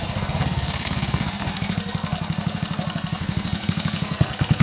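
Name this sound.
motorcycle engine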